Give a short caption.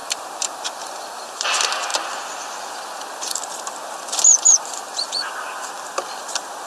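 Small birds giving short, high chirps.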